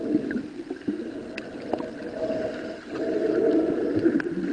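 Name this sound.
underwater noise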